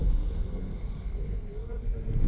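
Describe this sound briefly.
Steady low rumble of a moving road vehicle, heard from on board, with voices talking over it now and then.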